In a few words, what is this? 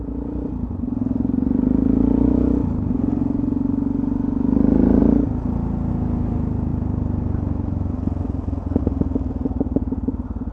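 motorcycle engine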